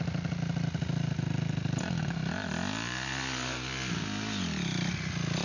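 Dirt bike engine running with a fast, even pulse, then revved once, its pitch rising and falling back over about two seconds. A sharp click comes just before the rev.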